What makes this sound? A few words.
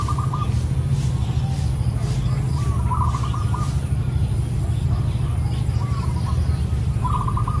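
bird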